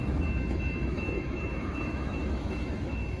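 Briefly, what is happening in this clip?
Freight cars rolling steadily past at a grade crossing: a continuous rumble of steel wheels on rail, with the crossing's warning bell ringing as steady high tones throughout.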